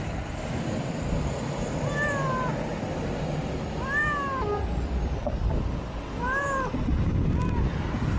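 Tabby cat meowing at close range: three short meows about two seconds apart, each rising then falling in pitch, and a shorter, fainter one near the end, over a low rumble that grows louder near the end.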